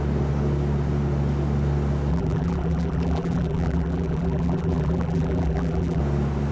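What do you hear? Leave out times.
A steady, loud, machine-like hum with several fixed low tones that never change pitch. It starts suddenly at a cut and runs on unchanged.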